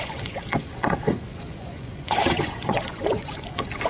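A hooked bass thrashing and splashing at the water's surface beside a canoe, with two sharp knocks close together about a second in and scattered light splashes and clicks after.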